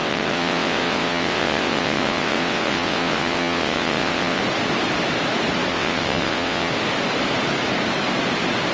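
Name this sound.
rushing water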